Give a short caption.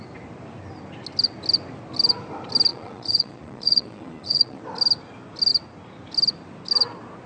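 An insect chirping.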